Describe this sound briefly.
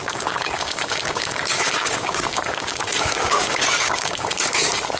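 Thick curry bubbling at a rolling boil in a metal pan over a wood fire, a dense popping and burbling.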